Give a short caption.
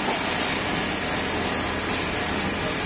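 Steady din of an automatic bagging line and its roller conveyor running, with a constant high hiss and a low hum that swells in and out several times.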